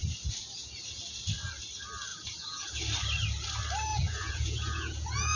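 Rhesus macaques calling: soft short chirps repeat a couple of times a second, then one louder, clear, arched coo near the end.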